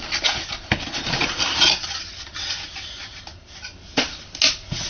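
Packaging being handled: rustling and rubbing of paper and cardboard, with a few sharp clicks and knocks, two of them close together near the end.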